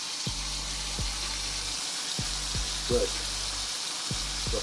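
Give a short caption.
Ribeye steak frying in hot oil in a pan: a steady sizzling hiss.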